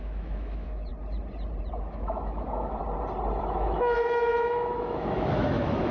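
Indian Railways WAP7 electric locomotive approaching at speed with a whine that grows louder. About three and a half seconds in it sounds one horn blast lasting about a second, then passes close with a loud rush of wheels on rail and clickety-clack.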